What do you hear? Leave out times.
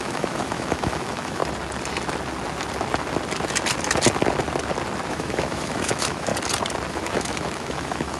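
Steady heavy rain falling on a tarp shelter: a constant hiss of rain with many separate drop hits.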